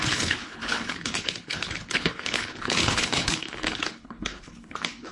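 Crinkling and crackling of a plastic snack bag as it is pulled open by hand, dense and loud for about four seconds, then thinning to scattered crackles.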